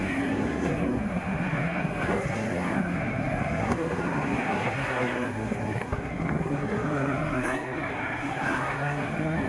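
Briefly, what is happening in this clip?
Historic touring race cars lapping a circuit, several engines sounding at once, their notes climbing and dropping as they accelerate and change gear.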